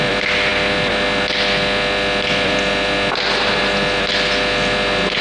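Steady electrical mains hum on the recording, with six short sharp clicks about a second apart.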